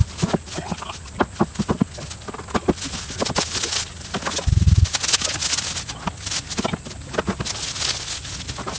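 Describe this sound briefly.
A long steel digging bar jabbed into dry forest ground, making irregular knocks and scrapes.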